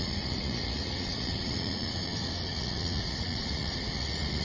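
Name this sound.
night ambience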